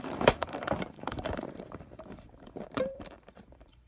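Hands freeing a fashion doll from the ties that hold it in its box: scattered small clicks and knocks with faint rustling. The loudest knock comes about half a second in, and the handling grows quieter near the end.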